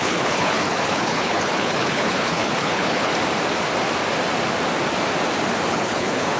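Yellowstone River rushing over boulder rapids: a loud, steady rush of whitewater that stays the same throughout.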